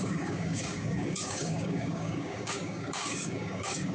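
A metal spatula scraping and clinking against a stainless steel wok during stir-frying. There is one sharp clink at the start, then several short scraping strokes.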